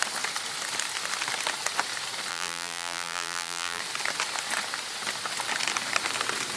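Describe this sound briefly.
Heavy rain pouring onto a lake surface, a loud dense hiss.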